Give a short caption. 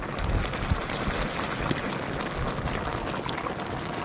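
Fish-and-bamboo-shoot braise boiling hard in a wok: a steady, dense bubbling and spattering of the broth.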